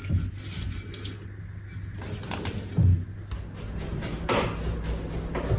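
Kitchen work sounds: a few knocks and clicks of things being handled at the counter, with a heavy thump about three seconds in and a sharp click about a second and a half later, over a low steady hum.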